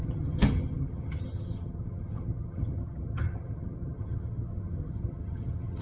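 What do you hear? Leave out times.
Wing Chun long pole being swung and thrust.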